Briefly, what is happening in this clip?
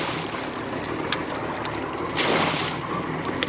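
Water splashing and sloshing beside a small aluminium boat as a crab pot goes down.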